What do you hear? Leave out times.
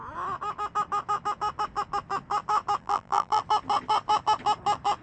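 A hen cackling.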